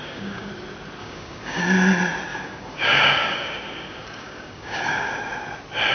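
A man's breathy gasps and puffs: about five separate breaths a second or so apart, the loudest near the middle with a short low voiced grunt in it.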